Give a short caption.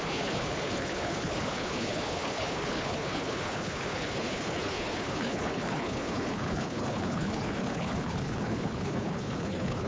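Ballistic missile's rocket engine at launch: a dense, steady rushing noise that starts abruptly at ignition and holds as the missile lifts off and climbs, fading slightly.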